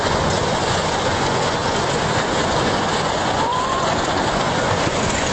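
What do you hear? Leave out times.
Tsunami floodwater surging through a town with wrecked wooden houses and debris: a steady, loud roar of rushing water and grinding wreckage.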